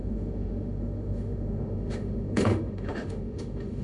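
Short metal clinks of a stainless steel spoon and an adjustable spanner being handled on a workbench as the spoon's neck is bent straight, with one loud knock about two and a half seconds in. A steady low hum runs underneath.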